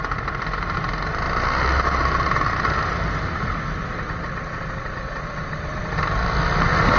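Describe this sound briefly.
Blackhawk paramotor's two-stroke engine running steadily in flight.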